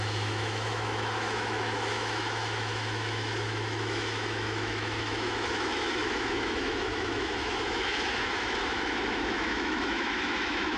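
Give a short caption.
Airbus A400M Atlas's four turboprop engines running on the ground as it taxis, a loud steady drone with a high whine.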